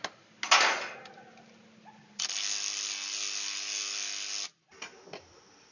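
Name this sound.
hammer drill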